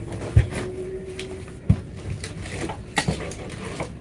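Dull thumps and light knocks from someone moving about right next to the phone on the floor: two sharp thumps about half a second and two seconds in, then a few lighter knocks near the three-second mark.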